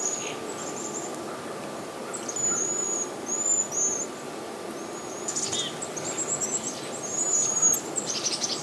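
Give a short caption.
A flock of cedar waxwings giving soft, high-pitched, trilled whistle calls in scattered clusters of short notes, with a faint steady hum underneath.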